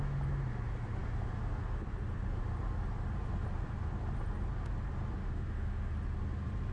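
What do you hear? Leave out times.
Dodge Charger 392's 6.4-litre HEMI V8 exhaust heard from inside the cabin, droning steadily at cruise.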